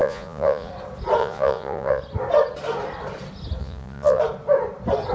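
A dog barking repeatedly in short, quick barks, a few a second, with a brief pause about three and a half seconds in.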